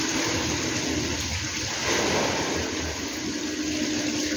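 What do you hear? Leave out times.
Wind buffeting the microphone in uneven gusts, a rushing, rumbling noise that swells and eases.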